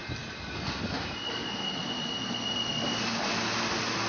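R160 subway train pulling into the station along the platform. Wheels knock on the rail early on, and a thin high wheel squeal lasts about a second and a half. From about three seconds in, the sound grows louder, with a steady low motor hum as the cars draw alongside.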